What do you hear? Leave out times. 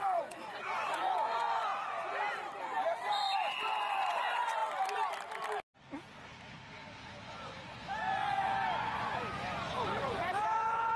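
Football crowd cheering and yelling, many voices overlapping.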